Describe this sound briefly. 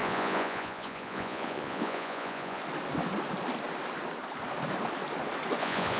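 Water of the Bukhtarma rushing and splashing.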